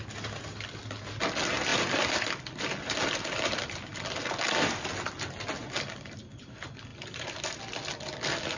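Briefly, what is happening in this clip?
Foil-lined Lay's crisp packets crinkling as they are handled, squeezed and picked at.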